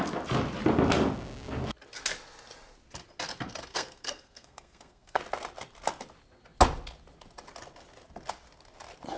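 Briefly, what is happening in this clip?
A sheet of sandpaper rustles and crinkles as it is handled.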